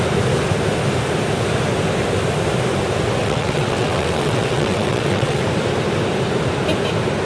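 Ocean surf breaking along the shore: a steady, even rush of noise with no gaps between waves.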